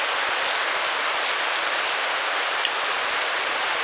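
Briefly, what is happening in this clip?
Steady rush of a shallow, rocky river flowing.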